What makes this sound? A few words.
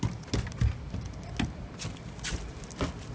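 footsteps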